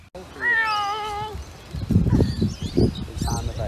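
A high-pitched, wavering meow-like call lasting about a second, followed from about halfway in by irregular low rumbling noise.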